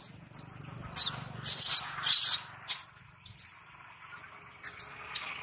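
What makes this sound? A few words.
macaque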